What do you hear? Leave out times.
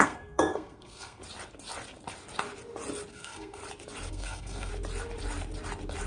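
Gram-flour batter being mixed by hand in a stainless-steel bowl: quick clicks and scrapes of hand and bangle against the steel.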